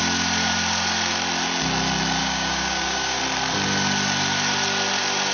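Small bench drill press running, its bit drilling a small hole through a metal plate: a steady hiss with a faint whine, starting suddenly just after the start.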